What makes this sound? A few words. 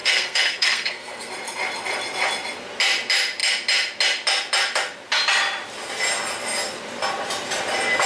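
chipping hammer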